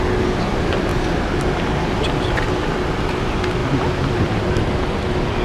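Cars driving slowly past on a road, a steady wash of traffic noise with a low engine hum that grows a little stronger after about four seconds.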